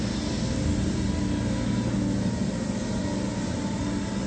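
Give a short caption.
Fiori D100 water truck's diesel engine running steadily as it drives slowly across the yard, with the hiss of its water spray over the engine.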